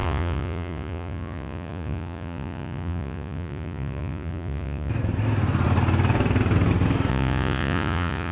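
Small motorcycle engines passing close by: one going past at the start, and a louder one that comes up from behind and goes by about six and a half seconds in, then fades.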